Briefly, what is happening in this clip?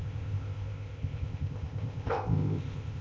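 Royal Enfield Bullet's single-cylinder engine idling steadily through a wild boar aftermarket silencer, a deep, heavy exhaust throb. A dog barks at it repeatedly, in short single barks spread over the whole stretch.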